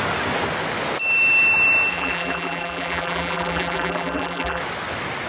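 A single bright chime strikes about a second in and rings out for about two seconds, over a steady hiss of ocean surf.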